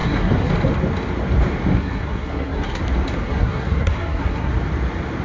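Steady low rumble and rolling wheel noise of a moving Amtrak Downeaster passenger coach, heard from inside the car, with a few faint clicks about two and a half to three and a half seconds in.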